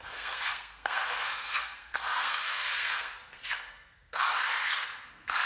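Steel plastering trowel (kelma) scraping across a wet coat of pearlescent silk decorative plaster on a wall, in about six long, rasping strokes, as the first coat is smoothed and joined.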